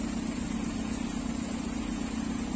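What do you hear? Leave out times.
Light truck's diesel engine idling steadily.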